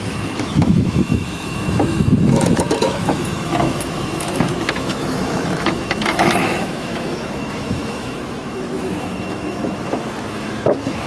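Clicks and knocks of a small plastic deck hatch door being opened by hand, most of them about five and a half to six and a half seconds in, over a steady low hum.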